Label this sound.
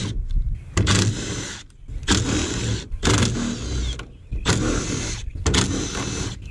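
cordless drill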